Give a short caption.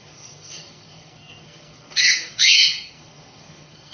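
Cockatiel calling.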